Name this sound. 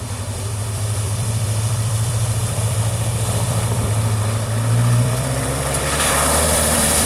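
van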